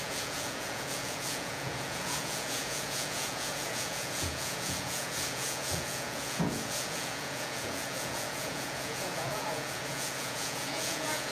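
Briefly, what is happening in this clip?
Steady mechanical whir with a low hum underneath, broken by a few short knocks.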